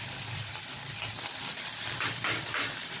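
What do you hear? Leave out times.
Fennel seeds and curry leaves sizzling steadily in hot oil in a steel kadai.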